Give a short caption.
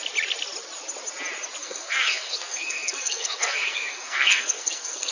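Several songbirds chirping and trilling in quick bursts.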